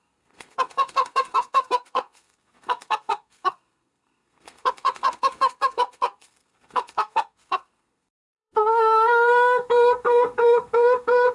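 Domestic chicken clucking in quick runs of short clucks separated by brief pauses. For the last three seconds or so it gives a longer, unbroken pulsing call.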